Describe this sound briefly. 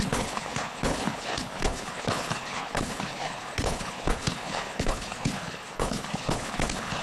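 Red Rhino Dragon Gold 500-gram, 30-shot consumer firework cake firing.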